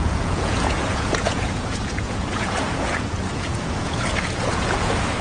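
Water splashing and sloshing around a wild boar swimming through a choppy sea, with many small splashes over a steady low rush of wind and waves.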